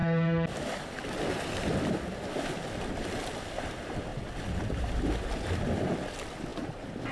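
A ferry's horn blast cuts off abruptly under half a second in. Then sea water splashes and rushes, choppy water on the move around a boat.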